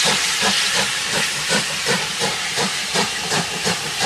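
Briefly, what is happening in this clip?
Steam locomotive working hard as it approaches and passes: a steady rhythm of exhaust beats over a hiss of steam, growing louder as it nears.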